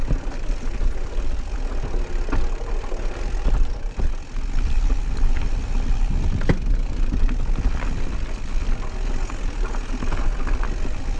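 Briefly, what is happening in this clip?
Specialized Status 140 mountain bike ridden along a dirt singletrack trail: continuous tyre noise with frequent rattles and clicks from the chain and frame, over a steady rumble of wind on the microphone.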